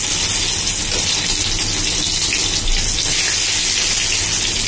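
Chopped onion sizzling in hot oil in a pan for a dal tadka, a loud steady high hiss with fine crackling that swells again about three seconds in.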